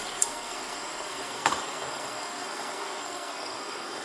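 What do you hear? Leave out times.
Hand-held propane torch on a 1 lb cylinder being lit: gas hissing from the opened valve, a few sharp clicks.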